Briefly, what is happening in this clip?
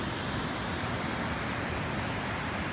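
Ocean surf breaking and washing up a sandy beach.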